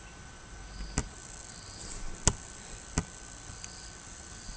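Computer mouse clicks: four sharp clicks, spread out, over a faint steady high whine and a soft high chirp that repeats about once a second.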